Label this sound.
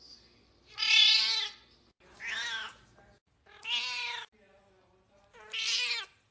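cat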